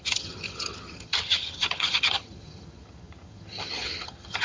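Foil MRE beverage pouch being torn open by hand: faint crinkling and tearing in several short spurts, the longest about one and a half seconds in.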